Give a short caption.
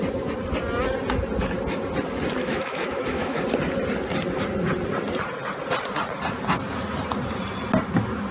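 Honeybees buzzing steadily around an open hive.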